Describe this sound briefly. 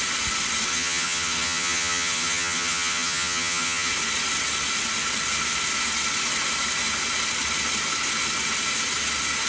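Stone bead milling machine running, with a steady, even grinding hiss from the rough stone beads being worked in its water-fed bowl.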